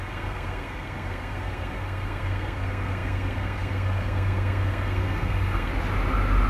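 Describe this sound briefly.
NJ Transit commuter train approaching and running into the station, its rumble growing steadily louder.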